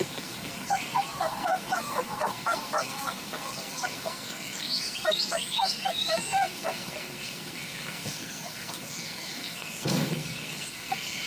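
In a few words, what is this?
puppy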